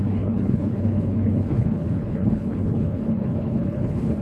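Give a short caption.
Steady engine and tyre noise heard inside the cabin of a car driving along a road: an even low hum with a steady drone.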